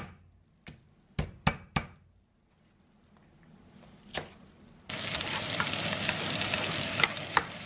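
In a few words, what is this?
frying food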